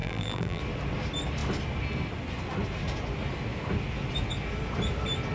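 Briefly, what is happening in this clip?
Steady low rumble of a city bus in motion heard from inside the cabin, engine and road noise together, with a few faint high ticks.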